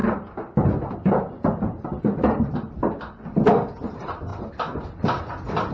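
Holstein cows' hooves clomping and knocking on the cleated floor of a livestock trailer as they walk up into it, an irregular run of thuds two or three a second, with one loud knock about three and a half seconds in.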